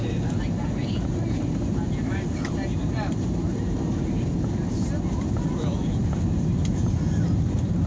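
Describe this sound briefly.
Passenger jet cabin noise on final approach and landing.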